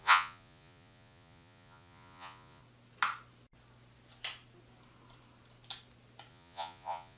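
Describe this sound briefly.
Batteries being pressed into the plastic battery compartment of a SwitchBot thermometer-hygrometer and the back closed up: about half a dozen short, sharp plastic clicks and snaps, scattered.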